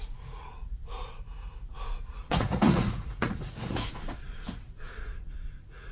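A man gasping with a hand over his mouth, followed by several breaths. About two and a half seconds in comes a loud thump with a few knocks against a desk.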